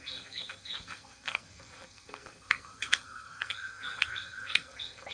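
A small animal chirping: short high chirps, about five a second, stopping for a couple of seconds midway and then starting again. A short steady tone sounds in the middle, and a few sharp clicks come through.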